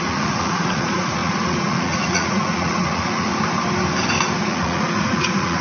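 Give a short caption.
A steady mechanical drone runs throughout under the frying of grated carrots and raisins in oil in a pan, with a few short clinks and scrapes of a wooden spatula against the pan.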